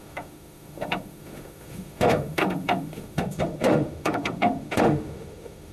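Wrench clicking as a brass PT port fitting is unscrewed from a copper refrigerant line: about a dozen sharp clicks at uneven intervals, the loudest about two, four and five seconds in.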